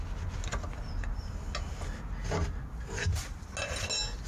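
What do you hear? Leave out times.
Metal clinks and scrapes as a pry bar levers a VW T5's inner driveshaft off the gearbox stub axle and the shaft is worked along the splines by hand.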